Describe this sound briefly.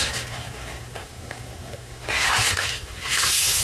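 Heavy cardstock being bent and folded in half by hand, rustling in several short bursts.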